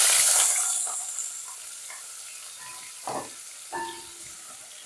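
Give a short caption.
Sliced red onions frying in hot oil in a pot.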